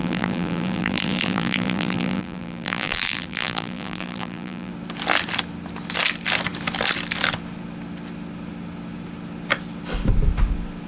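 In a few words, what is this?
plastic container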